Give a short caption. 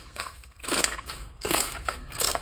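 Clear jelly slime being handled and pressed by hand, crackling and popping with trapped air bubbles.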